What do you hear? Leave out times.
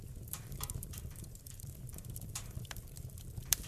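Wood fire burning: a steady low rumble of flame under irregular sharp crackles and pops from the logs, with a few louder pops scattered through.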